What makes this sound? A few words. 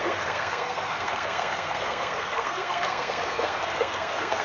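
stream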